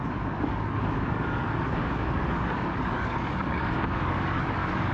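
Steady road noise from riding a motor scooter on an unpaved road close beside a container truck: engine drone mixed with tyre and wind noise.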